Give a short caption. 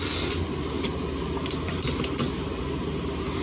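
Small plastic clicks of LEGO plates being pressed together and handled on a tabletop: a few scattered sharp clicks over a steady low hum.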